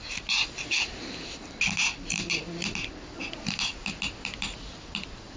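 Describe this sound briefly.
Pomeranian's mouth and breath noises while being petted: a faint, irregular run of short smacks, clicks and huffs.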